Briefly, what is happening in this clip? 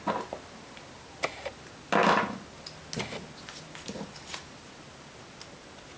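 Paper craft pieces being handled and placed on card stock: scattered light rustles and small taps.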